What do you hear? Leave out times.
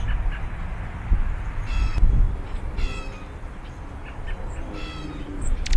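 Dark-eyed juncos calling.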